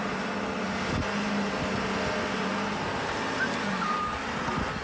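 Wheel loader pushing snow with a pusher blade, its diesel engine running steadily under load. The sound cuts off suddenly near the end.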